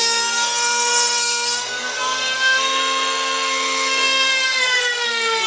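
Black & Decker electric hand planer, mounted upside down as a jointer, running with a steady whine while a wooden strip is fed over its cutterhead. The pitch rises a little about two seconds in and drops back near the end.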